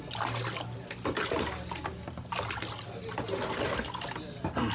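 Water sloshing and splashing in a plastic basin, in short irregular splashes.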